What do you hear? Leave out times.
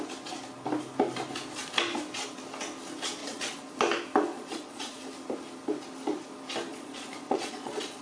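A metal spatula scraping and clinking against a stainless steel pan as food is stirred, in irregular knocks and scrapes.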